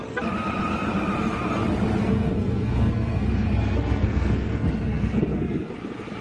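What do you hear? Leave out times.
Car engine rumbling low as a car rolls slowly past.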